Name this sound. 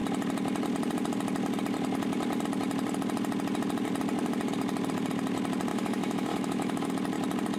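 model airplane engine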